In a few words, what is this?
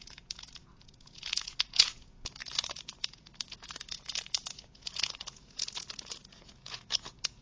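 snack wrapper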